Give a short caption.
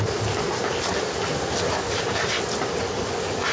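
Ginger domestic cat licking its paw pads: soft wet tongue strokes and small clicks.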